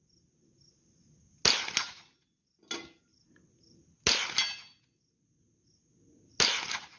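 .22 rifle fired three times, about two and a half seconds apart. Each sharp crack is followed about a third of a second later by a second, fainter report, and there is a smaller click between the first two shots. A faint, steady insect chirring runs underneath.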